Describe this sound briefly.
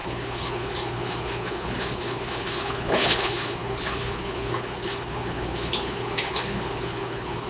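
Soft, scattered rustles and clicks of paper fast-food packaging being handled, with quiet eating, over a steady room hum.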